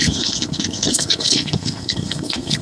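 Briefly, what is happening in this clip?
Glossy 2016 Topps Premier Gold trading cards being slid and flicked through by hand, a faint, irregular run of small clicks and rustles as card rubs against card.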